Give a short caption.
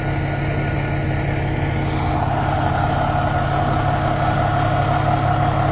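Heavy diesel engine idling steadily, most likely the semi tractor's.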